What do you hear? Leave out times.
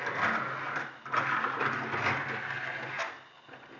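Die-cast toy cars rolled by hand across a tabletop, their wheels making a whirring rumble in about four short runs with brief pauses between.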